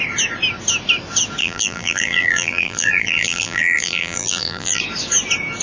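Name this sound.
bird chicks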